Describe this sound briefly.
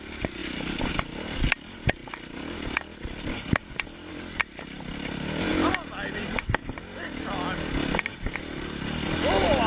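KTM dirt bike engine revving up and easing off again and again as it climbs and rides a rough trail, the pitch rising with each burst of throttle. Frequent sharp knocks and clatters from the bike over bumps run through it.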